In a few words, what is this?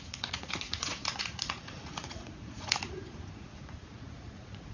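plastic wrapper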